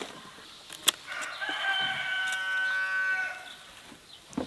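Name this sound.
rooster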